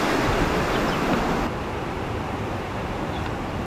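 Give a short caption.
Creek water cascading over flat rocks, a steady rushing noise.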